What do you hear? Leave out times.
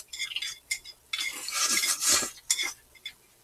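Noodles slurped in several short, hissing bursts, with chopsticks and spoons clicking and clinking against the bowls between them.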